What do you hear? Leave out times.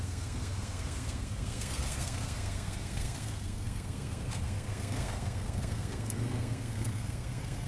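ATV engines running steadily as quad bikes ride over a stony dirt track, heard from the seat of one of them as a loud, steady low drone.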